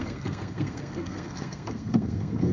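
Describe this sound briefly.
A small fishing boat's engine running with a rapid, even pulse.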